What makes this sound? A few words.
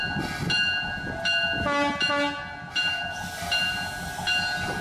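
locomotive bell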